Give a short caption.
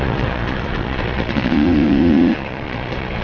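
Dirt bike engine running under way, its revs rising and falling as the throttle is rolled on and off through gear changes.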